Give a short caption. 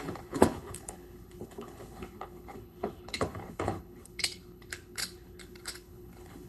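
Scattered clicks and light taps of small parts being handled and fitted onto the back of a headlight housing, as a metal ring is pressed onto the projector mount, over a steady faint hum.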